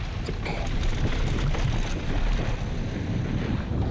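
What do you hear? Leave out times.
Wind buffeting the microphone of a rider-mounted camera on a mountain bike descending a dirt trail at speed, mixed with the rumble and scattered clicks and rattles of the bike rolling over the ground.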